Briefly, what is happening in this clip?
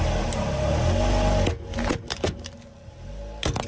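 A car creeping forward on asphalt.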